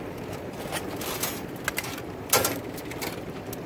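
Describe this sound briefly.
Handling noise from sorting Dungeness crabs: a few short clicks and knocks of a plastic crab gauge, crab and crab ring being handled.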